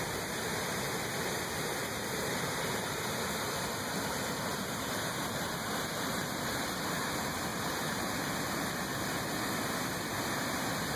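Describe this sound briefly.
River cascade, with white water rushing steadily down a series of rock ledges.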